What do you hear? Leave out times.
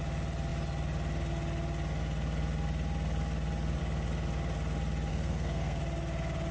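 Truck's diesel engine running steadily to drive the hydraulics of its truck-mounted loader crane while the crane swings a slab grab, with a hydraulic hum whose tones shift as the crane moves.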